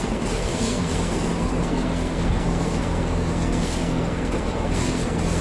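Evergo 52-inch ceiling fan running: a steady motor hum under a constant rush of air, with a short click near the end.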